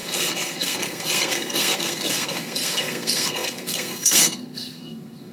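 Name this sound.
weight bar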